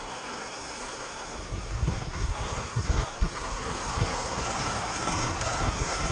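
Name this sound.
skis on snow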